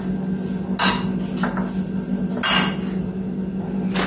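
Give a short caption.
A few sharp clinks and knocks of a glass bowl and utensils on a kitchen counter.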